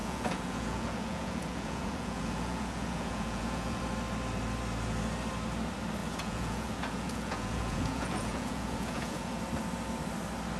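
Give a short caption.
Caterpillar 426F2 backhoe loader's diesel engine running steadily under load while the backhoe digs, with a few sharp knocks scattered through.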